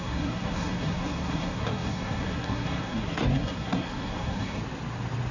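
Toyota FJ Cruiser's V6 engine idling with a steady low rumble; about three and a half seconds in the driver's door slams shut once, followed by a lighter click.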